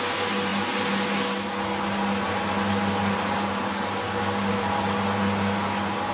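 Single-disc rotary floor scrubber running steadily, its motor humming while the rotating brush scrubs a wet, foamy carpet.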